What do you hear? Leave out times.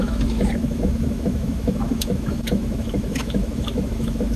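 Steady low hum and rumble of a car cabin, with faint small clicks and mouth sounds of someone drinking from a glass bottle of cold brew coffee.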